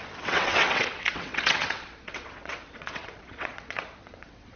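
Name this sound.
plastic bag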